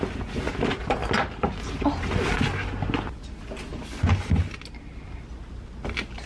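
Rustling and handling of a nonwoven shopping tote bag as things are packed into it, with scattered light clicks and two dull thumps close together about four seconds in.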